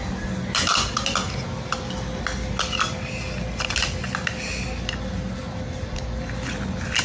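Light plastic clicks and taps in scattered clusters as a clear plastic toy piece and its round blue plastic cap are handled and fitted together.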